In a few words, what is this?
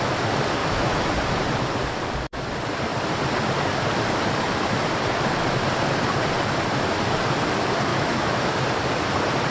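waterfall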